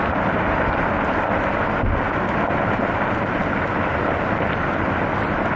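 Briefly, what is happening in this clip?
Dry grass and brush burning in a hillside controlled burn: a steady, dense crackle like heavy rain.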